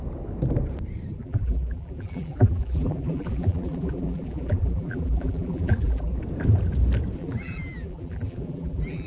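Wind and water around a sit-on-top fishing kayak at sea: a low rumble of wind on the microphone and water slapping the hull, with scattered small knocks. A few short, high chirping calls come through about a second in, a little after two seconds, and twice near the end.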